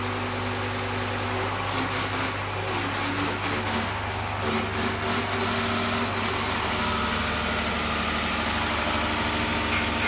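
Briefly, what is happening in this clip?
Diesel injection-pump test bench running: its drive spins an inline diesel injection pump, which sprays test fuel through the bench nozzles into the measuring glasses, giving a steady mechanical hum with a low drone.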